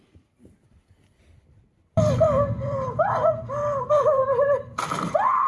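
A horror film's soundtrack plays a loud, wavering, eerie shriek that starts suddenly about two seconds in, after a few faint rustles. Near the end it turns into one long, held, high cry over a low rumble.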